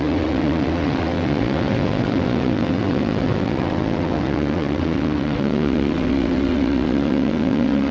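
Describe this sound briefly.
2018 Triumph Street Scrambler 900's parallel-twin engine through a Vance & Hines exhaust, ridden on the road. Its note climbs and drops several times with throttle and gear changes.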